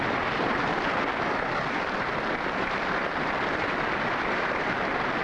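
Steady applause from a crowd, uniformed firefighters among them clapping in white dress gloves, breaking out all at once.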